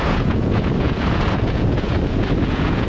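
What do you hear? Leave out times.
Loud, steady wind buffeting on the microphone of a camera on a moving motorcycle, fluttering irregularly throughout.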